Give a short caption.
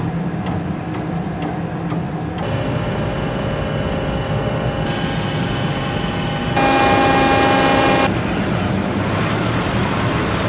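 Steady machinery hum and wind-like noise of a ship and boat at sea, changing with each cut.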